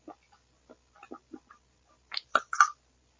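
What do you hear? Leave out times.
Close-miked mouth sounds of eating from a spoon.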